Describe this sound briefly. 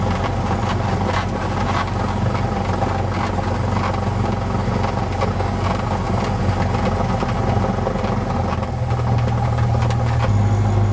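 Cessna 172's piston engine and propeller running steadily while the plane taxis, heard inside the cockpit.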